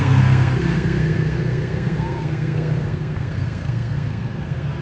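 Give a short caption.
Motor vehicle engine approaching.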